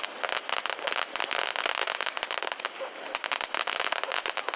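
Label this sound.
firework fountain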